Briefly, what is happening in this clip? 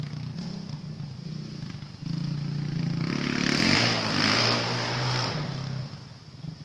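Honda TRX450R quad's single-cylinder four-stroke engine running through a Two Brothers aftermarket exhaust as it is ridden around. The engine revs up and down over and over, with several sharp blips of throttle and a few longer pulls at higher rpm.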